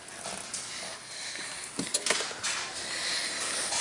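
Static discharges snapping off a switched-on CRT television screen: a few short, sharp snaps about halfway through.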